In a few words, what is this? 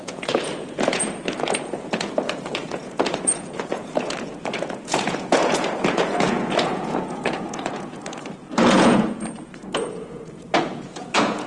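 footsteps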